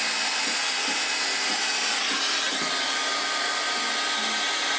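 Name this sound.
hair dryer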